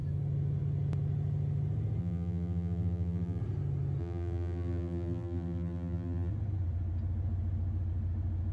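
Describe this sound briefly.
Off-road rock-crawler engine running loud, its pitch rising and falling as it is revved over the rock.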